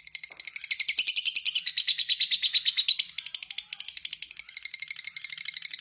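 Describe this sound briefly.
Lovebird giving a long 'ngekek'.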